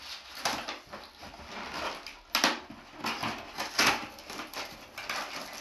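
Cardboard box and its cardboard packing insert being handled and pulled apart: irregular rustling and scraping, with a few louder scrapes partway through.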